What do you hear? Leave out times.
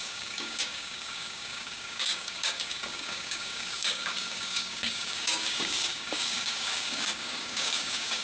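Wood fire crackling in a small tent stove: irregular sharp pops and ticks over a faint steady hiss.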